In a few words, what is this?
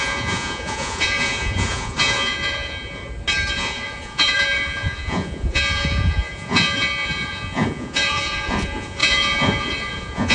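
locomotive bell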